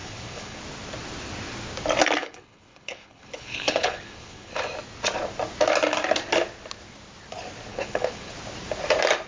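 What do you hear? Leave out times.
Hard plastic toy blocks clattering and knocking against a plastic bucket as they are dropped in and handled: irregular knocks and rattles with short quiet gaps.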